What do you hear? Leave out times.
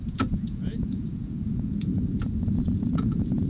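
Steady low rumble on a boat deck with scattered sharp clicks and knocks from fishing rods and reels, and faint voices underneath.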